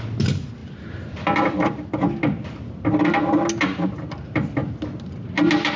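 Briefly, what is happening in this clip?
Ratchet wrench clicking in about six short bursts as a 19 mm six-point socket backs out an oil drain cap that has already been broken loose.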